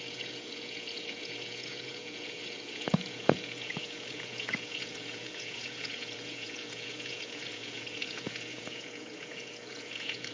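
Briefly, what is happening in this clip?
Water from a reptile dripper dripping and trickling into a chameleon enclosure, with faint scattered drip ticks over a steady hum.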